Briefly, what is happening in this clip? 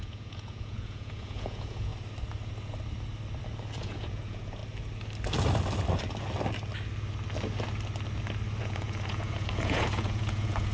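Chevrolet Colorado ZR2 pickup crawling slowly over a rocky trail: a steady low engine hum, with tyres crunching and clicking on gravel and rock.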